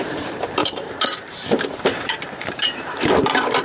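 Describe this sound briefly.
Metal folding camping table being handled: a string of sharp clicks and clinks from its legs and frame.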